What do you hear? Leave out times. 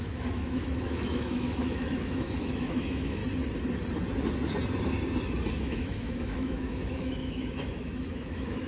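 Loud, steady rumble of a long freight train's cars rolling past close by: tank cars, a gondola and flatcars running over the rails at low speed.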